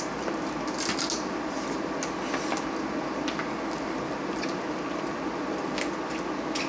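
Blue crab shells being cracked and picked apart by hand: scattered small sharp cracks and wet squishing, the loudest crack a little under one and a half seconds in, over a steady background hum.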